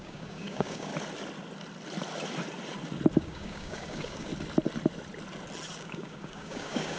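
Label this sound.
water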